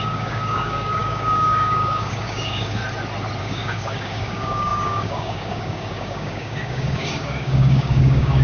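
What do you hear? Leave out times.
Volvo B5TL double-decker bus's four-cylinder diesel engine running with a steady low hum, heard from the upper deck while the bus is moving.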